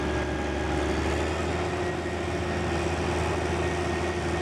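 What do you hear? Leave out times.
Steenbergen Hollanddrain EGS 3000 drainage trencher at work.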